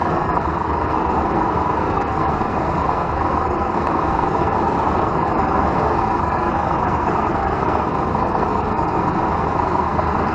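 Scania K230UB bus's rear-mounted nine-litre five-cylinder diesel engine idling steadily, heard at the open engine bay.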